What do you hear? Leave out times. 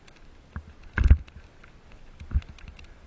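Mountain bike rolling fast down a gravel trail: tyres crunching over loose stones, with the bike rattling and knocking as it jolts over bumps.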